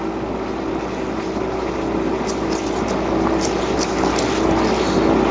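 Barber's shears snipping hair, a run of about seven short, crisp snips in the middle, over a steady room hum.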